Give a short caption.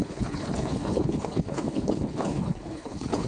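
Mountain bike riding fast down a dirt trail: tyres rumbling over the ground and the bike rattling with many small knocks, with wind buffeting the camera microphone.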